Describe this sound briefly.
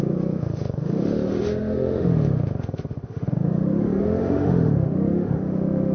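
Motorcycle engine ticking over with even beats.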